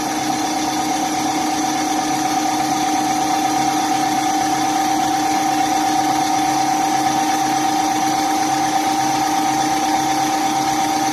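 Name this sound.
machine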